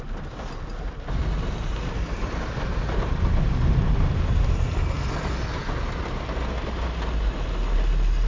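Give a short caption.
Ford van driving, heard from inside the cabin.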